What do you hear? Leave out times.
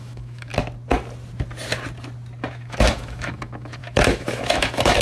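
Plastic clamshell VHS cases being handled: irregular clicks, knocks and rustling as cases are picked up, flipped over and opened.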